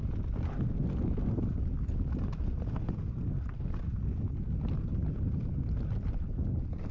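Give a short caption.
Giant Reign mountain bike ridden fast downhill on a dirt trail: steady wind rush on the microphone and tyre noise, with frequent clicks and knocks as the bike rattles over bumps.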